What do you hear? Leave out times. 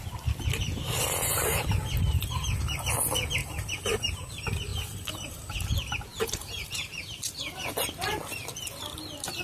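Instant ramen noodles being slurped and chewed close to the microphone.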